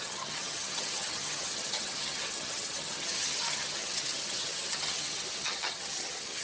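Shrimp, chicken and vegetables sizzling in butter in a stainless sauté pan over a gas burner as they are stirred. Metal tongs and a spoon scrape and clink against the pan now and then, loudest twice in quick succession about five and a half seconds in.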